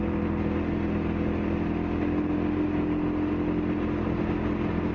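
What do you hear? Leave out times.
ATV engine running steadily at cruising speed along a gravel road, heard from on board the machine, with only small changes in pitch.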